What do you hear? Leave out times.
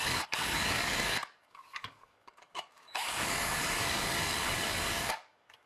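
Cordless drill running in two short bursts.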